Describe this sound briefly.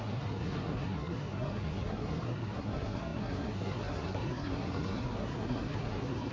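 Harley-Davidson motorcycle cruising at highway speed.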